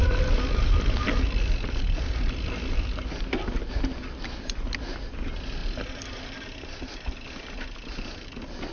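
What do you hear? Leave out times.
2018 Norco Range full-suspension mountain bike descending a dirt singletrack.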